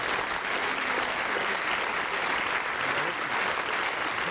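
Large crowd applauding steadily: dense, unbroken clapping from many hands.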